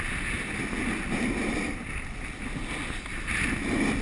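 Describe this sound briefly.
Snowboard sliding and carving over packed snow: a steady scraping hiss that swells and eases with the turns, with wind rushing over the camera's microphone.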